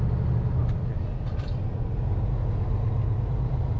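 Peterbilt semi truck's diesel engine heard from inside the cab, a steady low drone. About a second in it changes to a slightly different, softer rumble, with one brief sharp noise shortly after.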